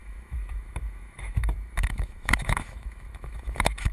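Wind buffeting an action camera's microphone as a low rumble, with scattered knocks and rustles that bunch up about two seconds in and again near the end as the landed model plane is reached and handled. The plane's electric motor is not running.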